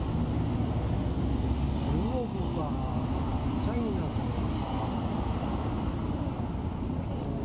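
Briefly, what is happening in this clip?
Motorcade vehicles driving past: a steady run of engine and tyre noise, with people talking in the background now and then.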